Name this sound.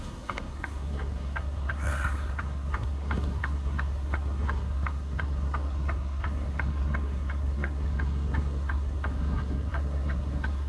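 turn signal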